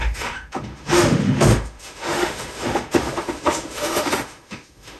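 A drawer being opened and rummaged through to fetch a pair of pliers: a run of rustles and knocks, loudest between about one and two seconds in, dying away near the end.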